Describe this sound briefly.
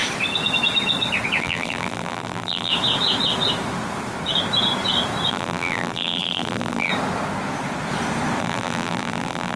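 Small birds chirping and singing.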